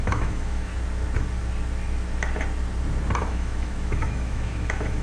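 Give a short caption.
Computer mouse buttons clicking.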